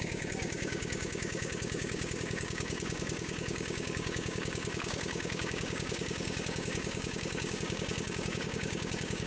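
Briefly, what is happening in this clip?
A small engine running steadily with a fast, even beat.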